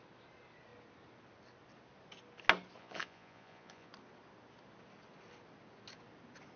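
Small tools and metal capacitor parts clicking and clinking as the opened high-voltage capacitor can is picked apart by hand to tear out its lining. A sharp click comes nearly two and a half seconds in, another just after, then a few light scattered ticks.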